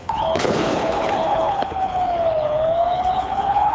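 A siren wailing slowly: its pitch falls for about two and a half seconds, then rises again, over a steady rushing noise. There is a single short click about two seconds in.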